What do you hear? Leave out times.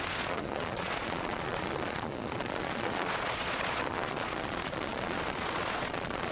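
Snowmobile engine running under way, mixed with wind buffeting the microphone.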